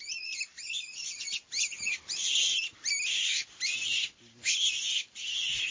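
A wild rabbit caught by a lurcher, screaming in distress: about ten shrill, high-pitched squeals in quick succession, each about half a second long.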